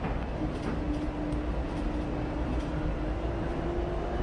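DFW Skylink people-mover train running along its elevated guideway: a steady rumble under a motor whine that slowly rises in pitch.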